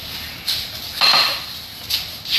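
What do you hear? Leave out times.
Dishes and utensils being handled on a kitchen counter.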